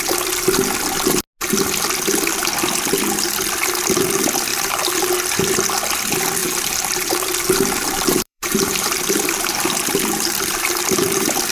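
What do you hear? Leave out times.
Water splashing and trickling steadily in a small homemade tabletop fountain, pouring into its basin.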